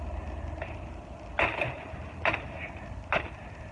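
Gerber Gator kukri machete chopping through shrub branches: three sharp chops, a little under a second apart.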